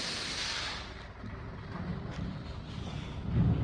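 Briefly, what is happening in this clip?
Hino dump truck.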